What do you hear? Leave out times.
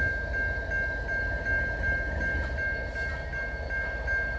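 Diesel freight locomotives, a CN ES44DC and an SD70M-2, rumbling as they make a slow reversing move, with a steady high-pitched bell ringing throughout.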